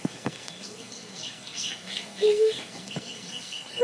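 Chickens vocalizing softly while pecking at seed: a short call about two and a half seconds in and a longer call that dips in pitch near the end, with a few light taps and faint chirps between.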